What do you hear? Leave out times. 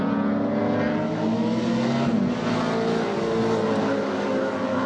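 Sports sedan race cars with big V8 engines running hard through corners, their engine note rising and falling in pitch as they accelerate, shift and lift off.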